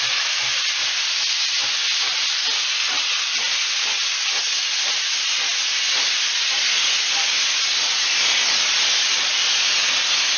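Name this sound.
steam locomotive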